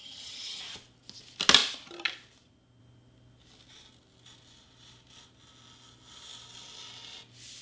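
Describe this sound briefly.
Craft knife blade being drawn through foam board, a soft scratchy hiss in stretches as it cuts.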